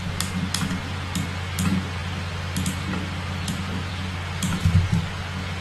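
Computer mouse buttons clicking: scattered single and double clicks, about eight or nine in all, faint over a steady low hum.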